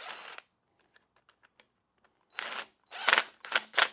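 Cordless impact driver run briefly, its whir stopping about half a second in. It is followed by a few faint clicks, then several short loud bursts near the end as the driver is pulsed to tighten fasteners down onto the pipe.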